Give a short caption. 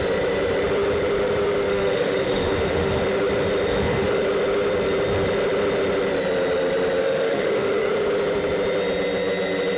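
Radio-controlled model airplane engine running steadily at low throttle close to the microphone, a loud buzz that wavers slightly in pitch.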